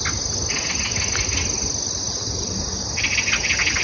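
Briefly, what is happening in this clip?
Crickets and other autumn insects chirring in a steady, high, continuous drone.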